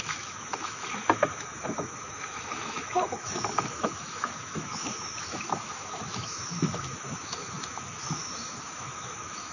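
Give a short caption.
Knocks and thuds on a wooden longboat as a gill net with fish is hauled in over the side.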